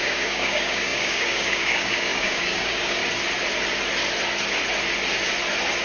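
Aquarium filter running, a steady rush of moving water with a faint hum under it; it cuts in suddenly just after the start and stays even throughout.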